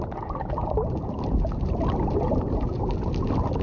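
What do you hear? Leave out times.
Sea water splashing around an action camera, with wind on its microphone.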